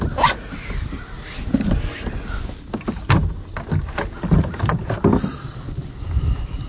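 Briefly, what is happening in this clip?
Irregular knocks, thuds and rustling as a hooked fish is brought into a landing net and handled on a plastic kayak deck, the fish thrashing in the net.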